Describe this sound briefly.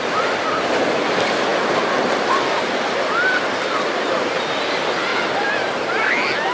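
Small waves washing in over a pebble beach, a steady rushing wash, with faint short calls now and then from bathers in the water.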